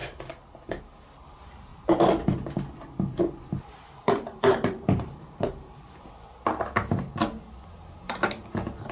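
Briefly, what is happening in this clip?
Large plastic toy building blocks being handled and pressed onto the studs of a plastic baseplate and onto each other: irregular clicks and knocks, some in quick clusters.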